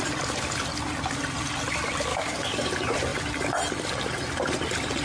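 A stream of running water pouring over leafy greens held in the hand and splashing into a full basin of water, steady, with a couple of sharper splashes.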